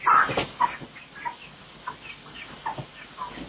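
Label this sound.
chicken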